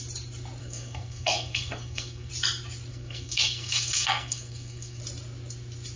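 A puppy's claws clicking on a hardwood floor as it scrambles around its dog bed: irregular light clicks, with a quick cluster of louder ones about three and a half seconds in.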